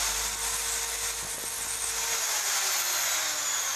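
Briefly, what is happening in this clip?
Hand-held corded electric drill boring into a painted wall.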